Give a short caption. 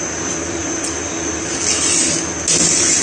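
Steel ladle clinking against the side of a large aluminium cooking pot while stirring thick kadhi.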